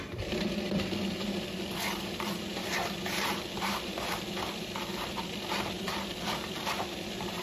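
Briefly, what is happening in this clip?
Baking soda and hot water being stirred in a plastic bowl: a steady hiss with small clicks and scrapes against the bowl.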